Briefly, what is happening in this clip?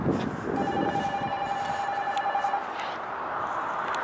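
Road traffic: a vehicle passing.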